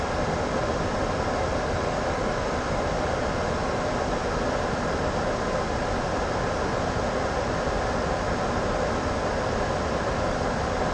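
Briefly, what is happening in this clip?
Steady rushing flight-deck noise of a Boeing 737-800 in flight on approach, airflow and engine noise heard from inside the cockpit.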